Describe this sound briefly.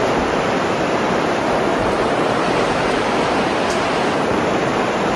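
Virgin River rushing over the rocks of a shallow canyon riverbed, a steady rush of water.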